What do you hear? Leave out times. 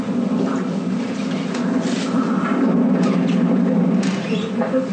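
Footage from a runner's camera played back over loudspeakers in a room.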